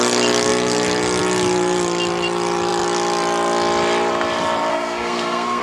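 Radio-controlled Spitfire model aircraft's engine and propeller droning steadily in flight, the pitch wavering slightly as it flies.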